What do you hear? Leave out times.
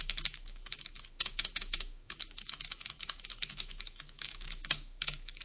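Typing on a Womier K66 acrylic-cased mechanical keyboard with linear Gateron Red switches: a fast, uneven stream of key clacks with a few short lulls.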